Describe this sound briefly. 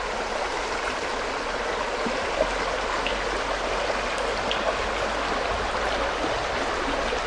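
Mountain stream water rushing steadily.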